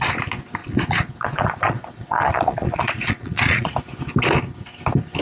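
Scissors cutting through wrapping paper: a series of crisp snips and rustling slides as the blades work along the sheet.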